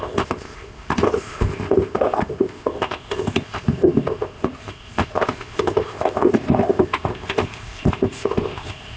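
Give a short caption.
Wet clay being slapped into wooden brick moulds and the moulds knocked against sandy ground during hand-moulding of bricks, with several workers at it together.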